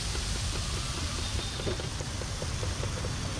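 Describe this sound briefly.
Water flicked onto a hot dosa griddle sizzling steadily as it flashes to steam, over a continuous low rumble.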